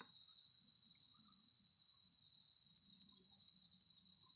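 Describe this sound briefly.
A dense chorus of insects shrilling steadily, an unbroken high-pitched buzz with no pulses or pauses.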